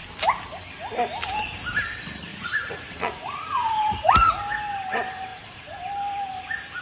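Gibbons calling in a territorial display: a series of whooping notes, each swooping up in pitch and then levelling off, about one every half-second to second. Around the middle one note is held long and steady. A few sharp clicks come between the calls.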